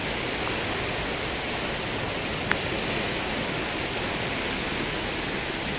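Steady rushing of a river in flood, its muddy water running high and still rising.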